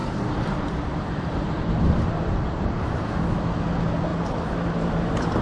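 Bow-mounted electric trolling motor humming steadily under wind and water noise, with a low thump about two seconds in.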